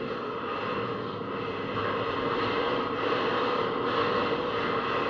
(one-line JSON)
{"title": "Court-St.-Étienne, Belgique - Metallic fence", "date": "2016-04-07 12:50:00", "description": "A metallic fence was recently added near all the train platform. I hit the metal with a finger. Audiotalaia contact microphones.", "latitude": "50.64", "longitude": "4.57", "altitude": "64", "timezone": "Europe/Brussels"}